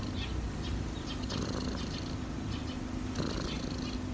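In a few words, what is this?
cat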